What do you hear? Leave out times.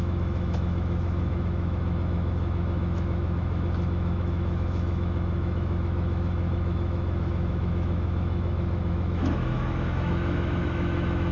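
An engine running steadily with a constant low drone.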